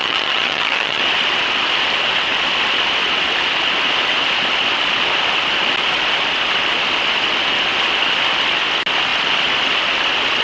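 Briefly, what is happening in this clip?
River water rushing steadily over rocks in the shallows, an even, unbroken sound.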